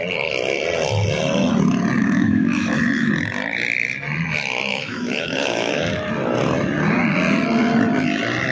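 Several motocross bikes racing, their engines revving up and down through the gears in overlapping rising and falling whines.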